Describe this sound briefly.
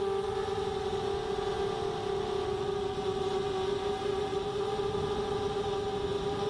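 ZMR250 racing quadcopter's brushless motors and propellers whining, heard from the onboard camera.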